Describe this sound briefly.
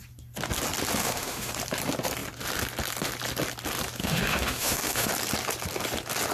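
Clear plastic wrapping on a toy box crinkling and tearing as it is cut open with scissors and pulled off.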